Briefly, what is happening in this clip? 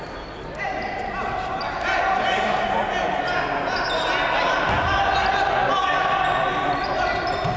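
Basketball being played in a gym that echoes: a ball bouncing on the hardwood court under indistinct, overlapping voices of players and onlookers.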